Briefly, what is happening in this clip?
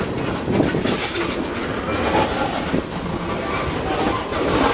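Norfolk Southern manifest freight train's tank cars and boxcars rolling past at close range: steady rumble of steel wheels on rail with irregular clacks and knocks as the wheels cross rail joints.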